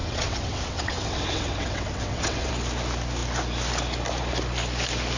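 Hands tucking loose potting soil in around a plant in a plastic nursery pot: scattered soft crackles and rustles of soil being worked.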